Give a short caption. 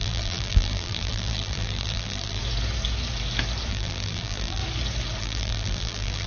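Salted fish, onions and sweet peppers sizzling in a skillet with a steady hiss. A few sharp knocks of the metal spoon against the pan come as it is stirred.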